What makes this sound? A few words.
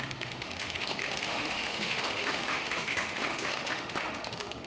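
applause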